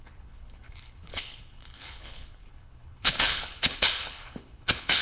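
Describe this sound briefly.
Air-powered grease gun pumping grease into a backhoe bucket pivot fitting.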